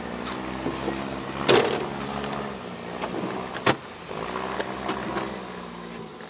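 Engine of an off-road 4x4 running at low revs while crawling up a rough trail, its pitch and level rising and falling with the throttle. Two sharp knocks stand out, about one and a half and three and a half seconds in, among a few lighter clicks.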